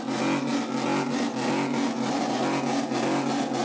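A car engine revved hard and held at high rpm, a steady drone that dips briefly many times, as at a burnout.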